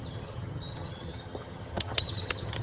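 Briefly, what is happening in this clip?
Songbirds singing and calling.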